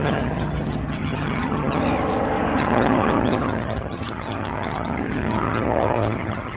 Soundscapes > Other
A recording of an Helicopter circling above when I was at an RSPB site.